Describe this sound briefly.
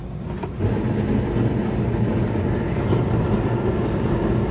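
A few sharp clicks.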